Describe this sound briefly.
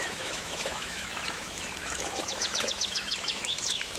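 Small birds chirping and whistling continuously from waterside trees, over a light trickle and splash of shallow water.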